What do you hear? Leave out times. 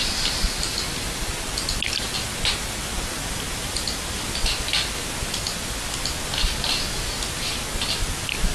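Computer mouse clicking: scattered short, sharp clicks at irregular intervals.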